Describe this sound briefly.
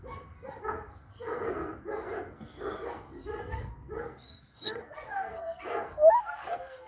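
Several dogs whining and barking in short, repeated bouts, with a few sliding yelps.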